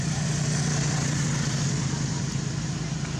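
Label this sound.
vehicle engine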